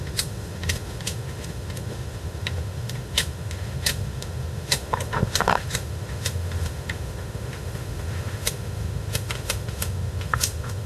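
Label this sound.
clicks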